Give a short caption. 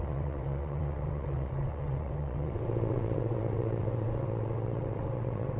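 Big-rig diesel engines running at a steady highway cruise.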